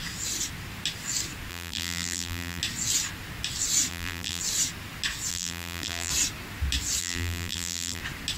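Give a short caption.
Knife blade drawn in repeated strokes across a wet 2000-grit Chinese natural whetstone.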